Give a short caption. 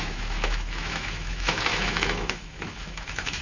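Plastic wrap being pulled and crumpled off a new air cooler, with its cardboard packaging rustling: a continuous crinkling and crackling that rises and falls as the wrapping is handled.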